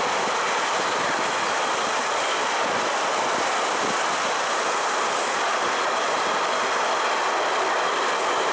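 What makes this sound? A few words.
freight train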